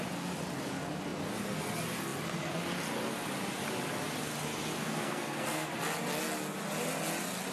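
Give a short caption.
A pack of 3-litre banger racing cars running hard round the oval, several engine notes rising and falling as the drivers rev and lift, with occasional bangs from car-to-car contact.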